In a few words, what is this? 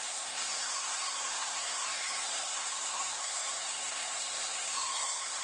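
hair dryer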